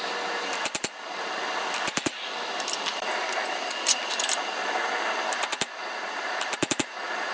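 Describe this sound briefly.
Hammer blows on hot steel at the anvil, in short runs of a few quick strikes with pauses between, as the steel feather of a forged hook is shaped. A steady hiss runs underneath.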